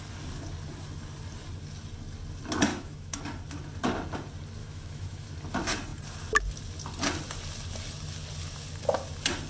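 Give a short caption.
Potato wedges frying in oil in a nonstick frying pan, with a steady sizzle. Now and then tongs knock and scrape against the pan as the pieces are moved.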